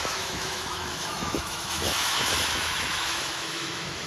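Twin-turboprop Beechcraft King Air on its landing roll just after touchdown: engines and propellers running, a little louder about two seconds in. Wind buffets the microphone.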